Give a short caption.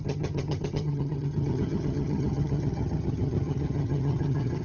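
Vintage tractor engine running with a rapid, even beat.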